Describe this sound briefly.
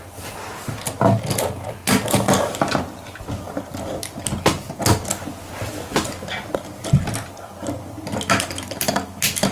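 K'nex plastic rods and connectors clicking and snapping together as a model car is put together by hand, with pieces knocking on a wooden tabletop: irregular small clicks and snaps, a few sharper than the rest.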